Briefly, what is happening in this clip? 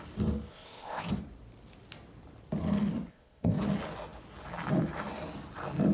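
A plastic wide-tooth comb dragged through wet acrylic pouring paint and scraping over a stretched canvas, in a series of uneven strokes, each a soft swish, some with a dull bump.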